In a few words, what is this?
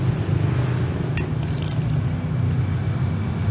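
ladle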